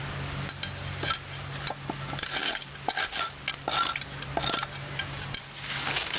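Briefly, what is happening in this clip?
ST3-F fixed-blade knife clicking and scraping against wood and debris on the ground.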